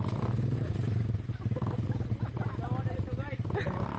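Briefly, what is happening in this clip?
Motorcycle engine running and revving up and down, with people's voices.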